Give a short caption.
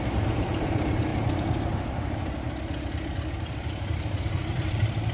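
Diesel locomotive engine running with a deep, steady hum, alongside the rumble of a loco-hauled train of coaches moving past.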